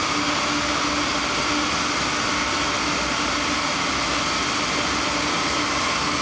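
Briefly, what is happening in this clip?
Steady loud whirring roar at a chassis dynamometer. It comes from the big cooling fan and the diesel Audi A4 1.9 TDI running on the dyno rollers. It holds nearly constant, with a slight slow drop in pitch.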